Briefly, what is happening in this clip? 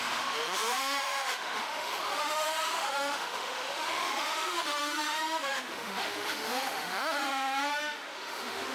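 Rally car engines revving hard on a loose gravel stage, the pitch climbing and dropping again and again with each gear change and lift-off. The sound breaks suddenly a few times where one car's pass is cut to the next.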